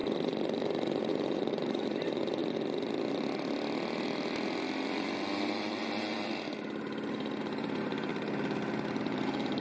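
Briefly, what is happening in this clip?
Model aircraft engine running steadily.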